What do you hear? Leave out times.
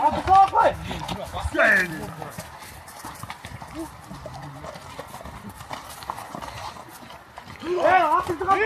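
Horses' hooves clopping on hard ground among the voices of riders and onlookers.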